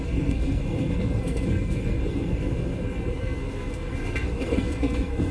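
Passenger train running, heard from inside the carriage: a steady low rumble of the wheels on the rails, with a few faint clicks.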